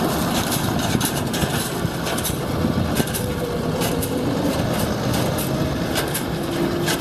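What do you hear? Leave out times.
Fendt 826 Vario tractor running steadily as it drives past towing a loaded Arcusin bale autostacker.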